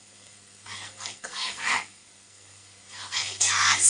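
A person whispering in two short bursts, about a second in and again near the end, over a faint steady low hum.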